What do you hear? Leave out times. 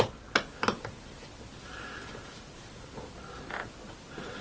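Scattered sharp clicks and taps of a metal snap-on watch case back being pressed and worked by hand against a Timex quartz watch case.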